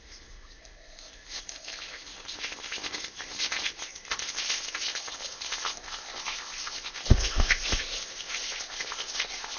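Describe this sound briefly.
Water from a running hose splashing over a bather's body and onto a wet concrete floor, a steady splashing and dripping. A few sharp knocks.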